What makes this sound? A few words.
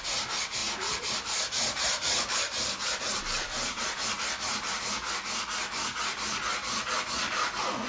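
paper rubbing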